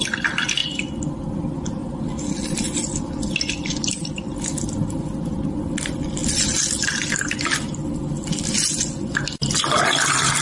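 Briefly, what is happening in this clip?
An orange half being squeezed by hand over a glass: the fruit squelches and juice drips and splashes into the glass, in short irregular spurts.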